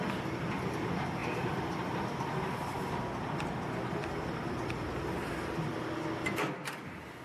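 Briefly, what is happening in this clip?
Rousselle No. 2 15-ton OBI mechanical punch press running with its motor and flywheel turning, a steady, quiet mechanical hum.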